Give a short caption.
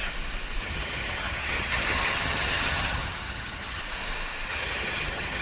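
Ocean surf surging and washing over a rock ledge.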